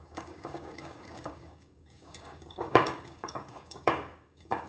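Wire whisk beating thick cake batter in a glass bowl, clinking and scraping against the glass in an irregular rhythm, with several sharper clinks in the second half.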